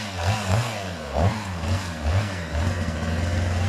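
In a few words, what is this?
chainsaw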